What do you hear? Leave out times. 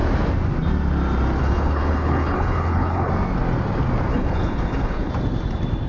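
Yamaha R15 single-cylinder motorcycle being ridden in traffic, with wind noise on the rider's microphone over the engine.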